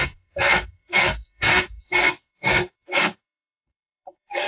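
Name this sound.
hand tool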